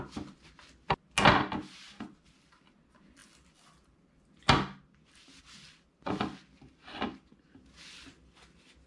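Paper towel dabbing and rubbing on raw steelhead trout fillets on a platter, broken by a few sharp knocks and thuds as the fillets and platter are handled; the loudest come about a second in and about four seconds in.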